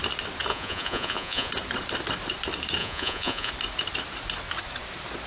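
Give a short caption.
Small metal clicks, clinks and scrapes of hand tools working on the popcorn maker's heating-element terminals: needle-nose pliers bending the terminal wire and a wrench turning brass nuts on the threaded studs. The clicks come scattered.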